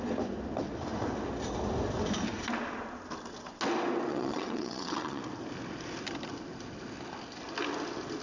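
Skateboard wheels rolling over a concrete floor with a steady low rumble, broken by a loud board clack about three and a half seconds in and a few lighter clicks.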